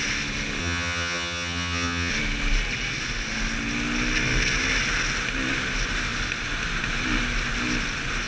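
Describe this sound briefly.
A 450 cc single-cylinder four-stroke dirt bike engine running under way, its pitch rising and falling repeatedly as the rider works the throttle and gears.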